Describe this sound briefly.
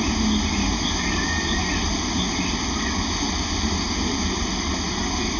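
Steady outdoor background noise with a low rumble, like distant traffic hum, and a few faint high chirps.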